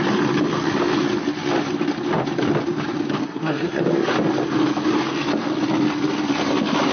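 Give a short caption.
Homemade apple scratter running with a steady hum, chopping apples with irregular knocks and crunches.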